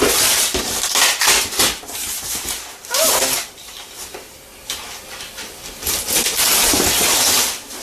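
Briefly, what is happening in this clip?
A cardboard shipping box being opened by hand: packing tape ripped off and the flaps and paper inside rustling and crinkling, in repeated irregular bursts.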